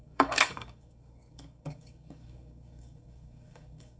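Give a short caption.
Clicks and knocks of small hard makeup items, compacts and a brush, being handled and set down.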